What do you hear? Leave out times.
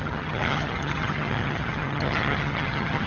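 Lake water lapping and splashing.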